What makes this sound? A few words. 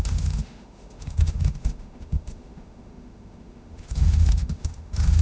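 keyboard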